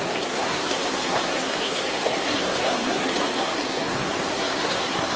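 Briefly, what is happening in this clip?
Brine trickling and dripping down the blackthorn brushwood wall of a saline graduation tower, a steady rain-like patter with tiny drip ticks.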